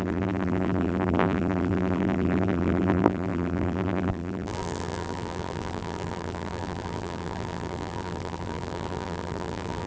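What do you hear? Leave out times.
A car engine running steadily as the car approaches, a constant hum.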